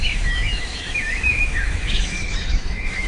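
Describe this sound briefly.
Many small birds chirping and calling over steady outdoor background noise, which shifts abruptly several times.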